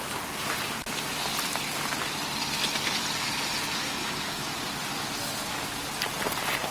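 Steady hiss of rain falling, with a few faint ticks near the end.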